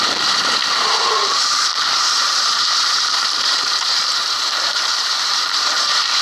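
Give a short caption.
Mountain bike tyres rolling over a loose gravel track: a steady gritty hiss crackling with many small stone clicks and knocks.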